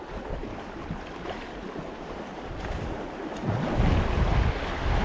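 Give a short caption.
Wind buffeting the microphone over the wash of sea waves on the shore.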